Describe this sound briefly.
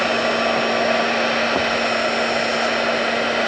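Handheld embossing heat tool blowing hot air steadily with a constant motor hum, shrinking a piece of black shrink plastic.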